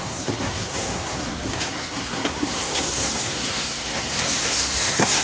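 Steady rush of water and wind around a small inflatable boat under way on open water, with a few sharp slaps near the end.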